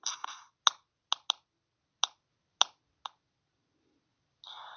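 Six sharp, irregularly spaced clicks or taps, with a short scratchy rustle at the start and another near the end.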